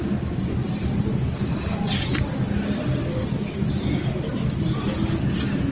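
Wooden pencil writing letters lightly on paper: faint, short scratching strokes, over a low steady hum.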